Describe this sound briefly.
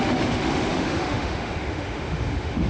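NSW TrainLink XPT diesel passenger train passing at speed.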